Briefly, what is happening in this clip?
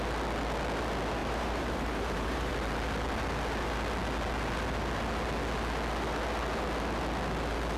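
Paramotor engine and propeller running steadily under a paraglider wing in flight, with loud wind rush on the microphone.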